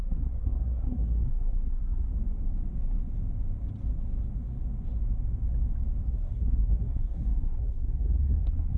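Car driving slowly: a steady low rumble of engine and road noise picked up by a camera mounted on the car, with a steadier engine hum coming up near the end.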